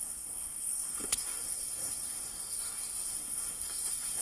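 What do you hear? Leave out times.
Steady, high-pitched chorus of insects in the surrounding vegetation.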